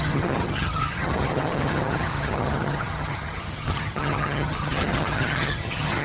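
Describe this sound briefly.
Wind noise rumbling on the microphone of a skier descending at about 15 to 19 mph, mixed with the hiss and scrape of skis carving on packed, chopped-up snow, which surges with each turn.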